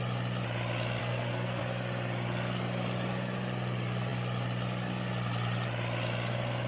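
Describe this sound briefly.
Tractor engine running steadily, a loud continuous drone.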